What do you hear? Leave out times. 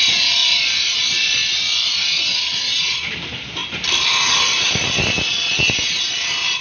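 Steel sword blade being ground on a motor-driven grinding wheel: a steady, high hissing rasp of the edge against the abrasive wheel over the wheel's running whine.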